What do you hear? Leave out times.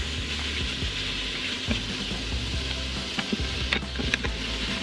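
Pork neck chunks sizzling in the dry stainless steel inner pot of an Instant Pot on Sauté mode, with no oil. A wooden spatula stirs them, knocking and scraping against the pot a few times.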